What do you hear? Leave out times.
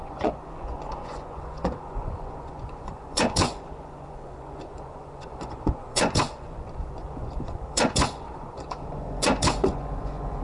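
Pneumatic nail gun driving nails into pressure-treated wood boards, eight shots, each a sharp double crack of the nail firing and the driver returning.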